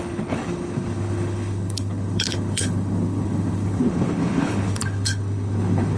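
Small hard objects handled by hand, giving a few sharp clicks and light clinks, the loudest two just before the middle and another small cluster a little past it. A low steady hum runs underneath from about a second in.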